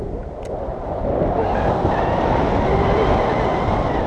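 Wind rushing and buffeting over an action camera's microphone as a tandem paraglider flies through the air: a loud, steady deep rush.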